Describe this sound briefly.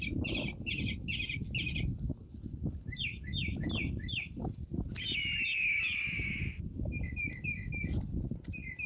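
Birds chirping in quick repeated trills, phrase after phrase, over a steady low rumble.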